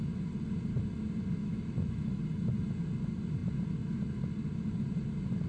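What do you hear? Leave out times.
Steady, deep roar of a waterfall and whitewater rapids rushing over rocks, loud and unbroken.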